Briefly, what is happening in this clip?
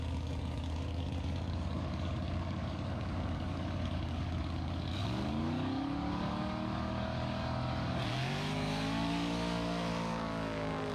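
Two 1957 Chevrolet drag cars' engines idling at the starting line.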